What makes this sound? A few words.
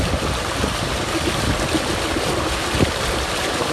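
boat engine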